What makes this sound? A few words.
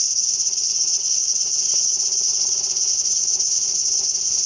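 cicada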